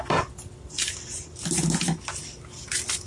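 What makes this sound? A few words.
paper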